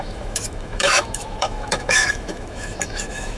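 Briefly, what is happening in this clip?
Dishes and small objects being handled on a tabletop.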